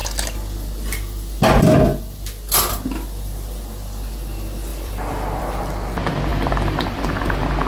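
Cookware clunking against a small saucepan, once loudly about two seconds in and again more lightly a second later. From about five seconds in, peanut sauce simmers in the pan with a soft bubbling fizz.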